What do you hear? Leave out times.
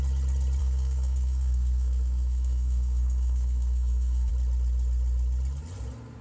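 1965 Chevy C10 pickup's engine cold-started through newly fitted dual mufflers with short turned-down pipes.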